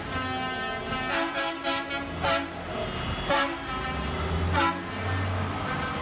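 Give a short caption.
Horns tooting in short blasts.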